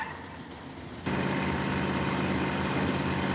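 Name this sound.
race car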